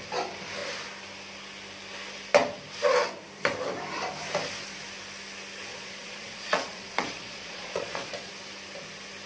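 Minced meat sizzling as it is fried dry on high heat in an aluminium pot, while a metal ladle stirs it, scraping and knocking against the pot at irregular moments, loudest about two and a half seconds in. This is the final high-heat browning (bhuna) of the mince after simmering.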